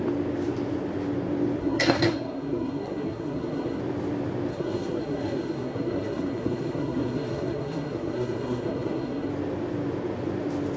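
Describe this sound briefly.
Kitchenware clattering.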